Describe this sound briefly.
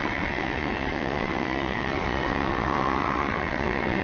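Freight cars of a long train rolling steadily past at close range: a continuous rumble of steel wheels on rail, with a thin high squeal wavering over it.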